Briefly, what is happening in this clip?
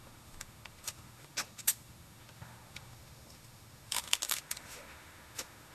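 Eating sounds: cooked king crab meat bitten off the leg and chewed, with scattered sharp clicks and short crackles from lips and shell, over a steady low background hum.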